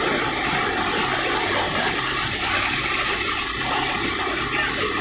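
Large coach bus engine running low and steady over the even noise of a busy bus terminal.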